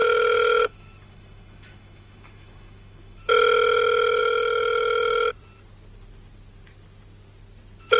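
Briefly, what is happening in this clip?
Telephone ringback tone heard through a phone handset while an outgoing call rings unanswered.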